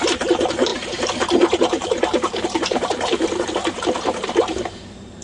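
A lidded glass pint jar of water and dehydrated vegetable powder being shaken hard, the liquid sloshing in quick, even strokes as the powder is mixed into the water to make vegetable stock. The shaking stops about four and a half seconds in.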